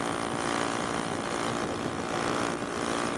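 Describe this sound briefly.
The small 49 cc two-stroke engine of a VéloSoleX moped running steadily at riding speed.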